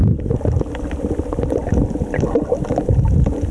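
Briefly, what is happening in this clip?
Muffled underwater audio from a camera held beneath the surface: water sloshing and gurgling, with uneven low rumbling.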